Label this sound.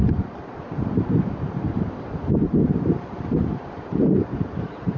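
train horn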